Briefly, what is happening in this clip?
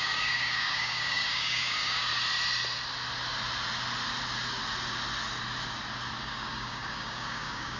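Steady mechanical drone with a constant low hum and hiss.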